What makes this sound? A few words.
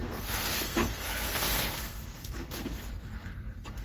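plastic wrap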